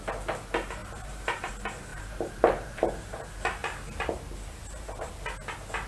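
Marker pen writing on a whiteboard: a quick run of short, faint strokes.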